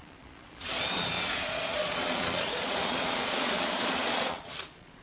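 Cordless drill boring a rosette hole through a metal tube clamped in a vise. The cutting starts about half a second in and runs for nearly four seconds, loud, with a thin high squeal over the grinding, then stops abruptly.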